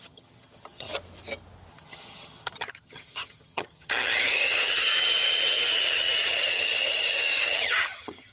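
DeWalt circular saw switched on about four seconds in, its whine rising to full speed, running steadily for about three and a half seconds, then cut off and winding down. A few light knocks of lumber being handled come before it.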